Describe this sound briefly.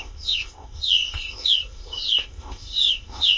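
Chick peeping.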